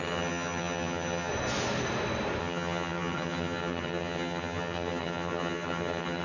Bus Tunnel - Bus Tunnel #1
Running underneath downtown Seattle is a commuter bus tunnel, allowing Metro to bypass downtown traffic. The 1.3 mile $455 million tunnel is finished entirely in expensive Italian marble, thanks to a cozy arrangement between the contractors and city managers. It presents a reverberant sound portrait of mass transit at work.
Major elements:
* Electric busses coming and going (some switching to diesel on the way out)
* Commuters transferring on and off and between busses
* Elevator (with bell) to street level
* Loose manhole cover that everybody seems to step on